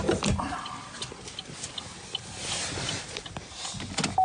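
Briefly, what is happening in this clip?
Inside a stopped car.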